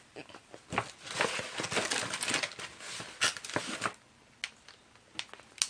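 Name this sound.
plastic packaging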